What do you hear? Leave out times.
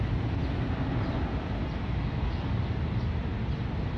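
Boeing 757-200 freighter's twin turbofan jet engines at takeoff thrust: a steady, loud jet roar as the airliner lifts off and climbs away.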